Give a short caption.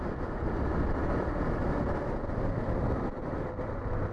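Wind rushing over the microphone of a moving motorcycle, a loud, steady rumble, with the TVS Raider 125's single-cylinder engine running underneath at highway speed.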